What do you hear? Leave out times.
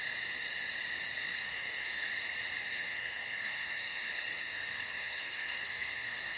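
A steady night chorus of insects trilling without a break.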